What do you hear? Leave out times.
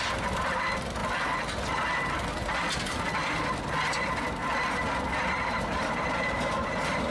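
Samson Sieve Grip Model S-25's 6.3-litre four-cylinder distillate engine running.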